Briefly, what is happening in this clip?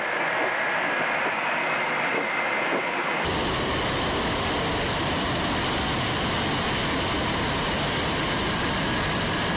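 Sukhoi Su-34 jet engines: a string of short clips of steady, high-pitched engine whine that changes abruptly at each cut.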